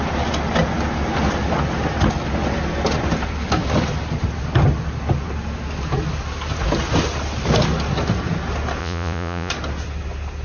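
Komatsu D20P bulldozer's diesel engine running steadily, with irregular sharp clanks and knocks from the machine at work, a few seconds apart.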